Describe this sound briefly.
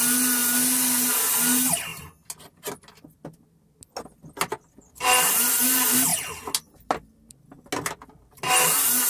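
Metabo mitre saw making six short cuts through a wooden board.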